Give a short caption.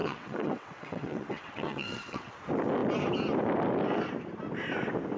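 Birds giving several short, separate calls over the water, one after another.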